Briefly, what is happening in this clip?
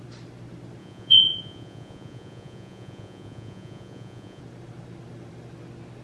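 Steady low electrical hum.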